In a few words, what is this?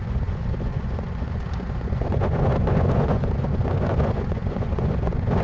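wind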